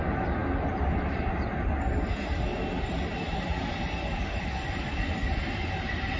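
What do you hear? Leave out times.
E.405 electric locomotive running light on the rails and moving away: a steady rumble of wheels on track with thin high squealing tones over it, slowly fading.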